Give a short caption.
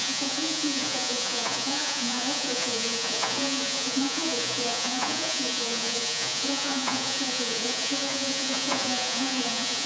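Steam locomotive venting steam with a loud, steady hiss.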